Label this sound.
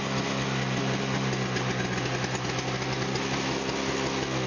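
snowblower engine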